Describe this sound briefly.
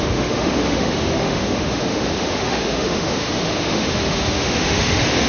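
Ocean surf on a sandy beach.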